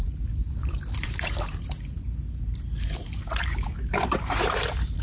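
Wet mud squelching and sloshing as a hand digs deep into a waterlogged mantis shrimp burrow in a mudflat. Scattered wet clicks and splashes, busier in the last second or so.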